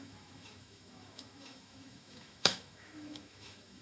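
A single sharp click about two and a half seconds in, among faint small ticks and rustles.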